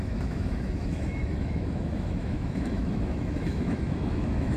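Freight cars of a long mixed freight train rolling steadily past, steel wheels clattering on the rails.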